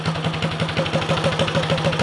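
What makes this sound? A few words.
go-kart engine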